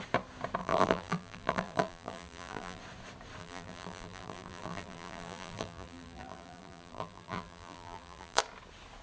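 Small clicks and taps of a nut driver and screws being worked and handled at an RV water heater's access cover, busiest in the first two seconds and then scattered, with one sharp click near the end.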